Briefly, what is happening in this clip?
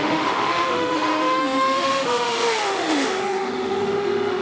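Racing motorcycle engines at high revs as a small group of bikes comes down the track, several engine notes overlapping.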